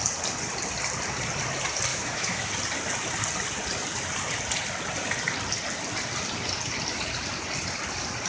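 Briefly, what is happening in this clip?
Heavy rain pouring steadily onto a flooded street.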